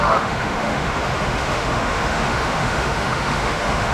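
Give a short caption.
Canada geese honking.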